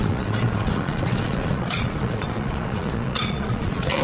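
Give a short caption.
Wire balloon whisk stirring cake batter in a glass bowl: a steady soft stirring noise.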